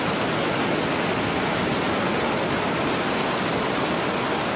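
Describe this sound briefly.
Heavy surf breaking along a sandy beach: a steady rush of waves and foam.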